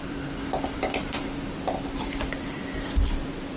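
Light, scattered clicks of a computer mouse and keyboard, about a dozen taps at an uneven pace, with one duller bump near the end.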